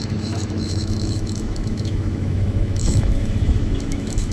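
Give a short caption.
Hands working raw chicken bait onto a hook inside a plastic bag: small rattles and clicks over a steady low hum.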